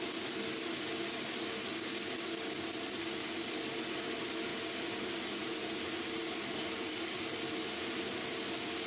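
Chicken pieces sizzling in a frying pan over a gas flame: a steady, unbroken hiss, with a steady hum running underneath.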